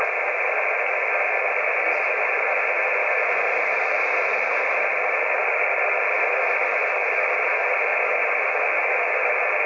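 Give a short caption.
Steady static hiss from a CB radio receiver on the 11-metre band, with no clear station coming through.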